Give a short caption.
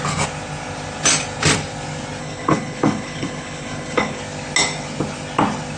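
Metal spoon stirring a bowl of dry flour and cocoa-powder mix, clinking against the bowl in irregular taps, about a dozen in all.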